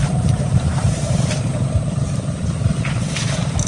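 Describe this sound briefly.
Footsteps and the swish of legs and gear pushing through tall grass and shrubs, with a few light crackles over a steady low rumble.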